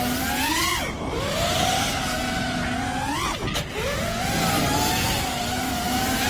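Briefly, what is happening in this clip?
The brushless motors and propellers of a 4S 5-inch FPV quadcopter whining, heard from the GoPro mounted on it.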